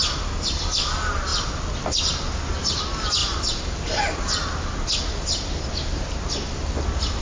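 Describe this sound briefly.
Birds calling steadily in a fast run of short, repeated chirps.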